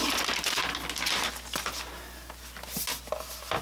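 Thin clear plastic wrapping crinkling and rustling as a laptop is slid out of it, then a few light knocks as the aluminium laptop is handled and set down on a desk, the sharpest about three seconds in and near the end.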